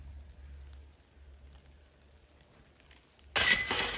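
A thrown disc golf disc strikes the chains of a metal disc golf basket near the end, a sudden loud clash followed by ringing, jingling chains.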